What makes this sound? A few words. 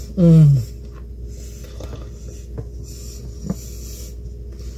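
woman's voice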